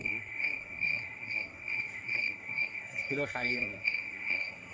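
A cricket (the insect) chirping in a steady, even rhythm of about two chirps a second, cutting off suddenly near the end. A brief voice cuts in about three seconds in.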